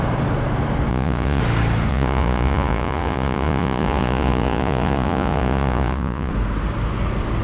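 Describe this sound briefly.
Road traffic with heavy diesel trucks driving past: a steady mix of engine hum and tyre noise, changing abruptly a few times.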